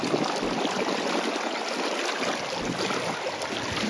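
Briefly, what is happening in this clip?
Small lake waves lapping against a rocky shore: a steady, gentle wash of water.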